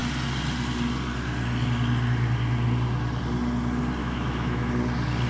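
Kubota L2501 tractor's diesel engine running steadily at a constant working speed while mowing with a finishing mower.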